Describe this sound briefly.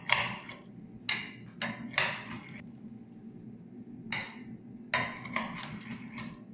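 Kitchen knife chopping fresh parsley, cilantro and lemon balm very finely on a cutting board: irregular runs of quick blade taps with short pauses between them.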